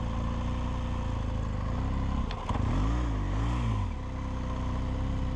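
BMW R1200GS boxer-twin engine running at low revs, with two quick blips of the throttle about halfway through, its pitch rising and falling twice before it settles back.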